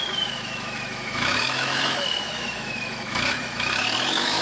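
Off-road 4x4 engine working under load in a slow rock climb, with a high whine that falls in pitch and then rises near the end as the revs climb. Two brief noisy bursts break in, about a second and a half and three and a half seconds in.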